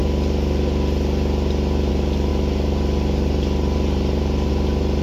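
A steady machine hum at one even, unchanging pitch, low and buzzing.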